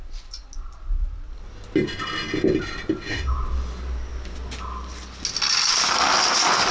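Metal cooking utensils clinking and scraping in a pan, with a few dull knocks, then a busier run of rapid clicks and rattling from about five and a half seconds in.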